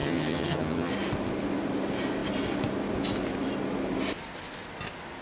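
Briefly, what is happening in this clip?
A metal muffin tin handled with oven gloves, giving a couple of light knocks over a steady hum.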